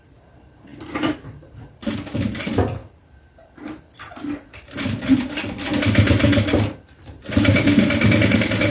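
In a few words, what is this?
sewing machine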